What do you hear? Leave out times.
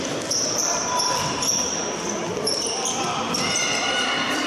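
Sounds of an indoor futsal game: the ball being kicked and bouncing on a wooden hall floor in repeated sharp knocks, with players and spectators calling out, all echoing in a large gym hall.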